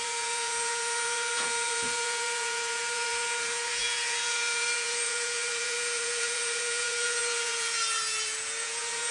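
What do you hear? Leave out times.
Dremel rotary tool with a cutting wheel whining at high speed.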